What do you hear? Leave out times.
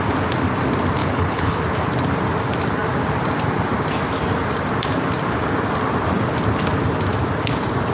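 Wood fire burning damp firewood in a steel burn barrel, giving off scattered, irregular sharp pops and crackles over a faint steady rush.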